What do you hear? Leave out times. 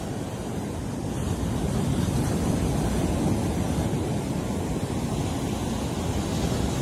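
Baltic Sea surf breaking on a sandy beach and washing up the shore.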